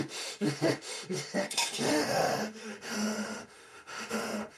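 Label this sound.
man's voice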